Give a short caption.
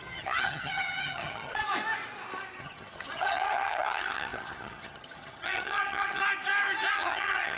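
Several people yelling and shouting as they run, with the patter of running footsteps.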